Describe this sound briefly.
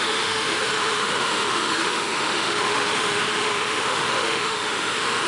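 Shark NV602UKT corded upright vacuum cleaner running steadily, sucking through its extension wand as the nozzle is worked along the top of a wall.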